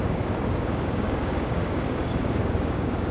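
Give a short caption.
Several CH-53E Super Stallion heavy-lift helicopters lifting off and flying low.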